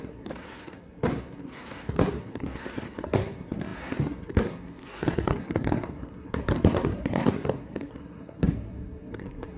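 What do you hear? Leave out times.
Fireworks going off in a dense, continuous barrage.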